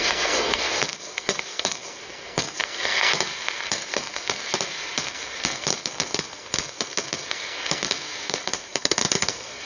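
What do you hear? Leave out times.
Aerial fireworks bursting at close range: a rapid, irregular string of sharp bangs and crackles.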